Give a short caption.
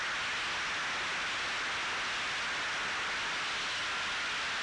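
Electric motor and propeller of a Caipirinha flying-wing FPV plane, heard through its onboard camera: a steady whine under a loud rush of wind.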